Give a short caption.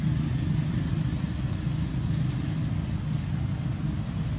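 Steady outdoor background noise: a continuous low rumble together with a constant high-pitched hiss, unchanging throughout.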